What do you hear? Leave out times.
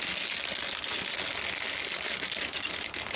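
Small plastic parts bag being handled and opened, crinkling in a dense run of crackles.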